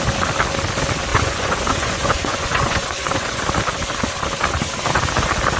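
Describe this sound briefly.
Small fishing boat under way: its motor running steadily while water churns and splashes along the hull.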